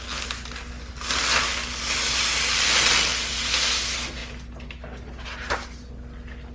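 A rhinestone transfer sheet being handled, rustling and peeling for about three seconds starting half a second in, followed by a couple of light clicks.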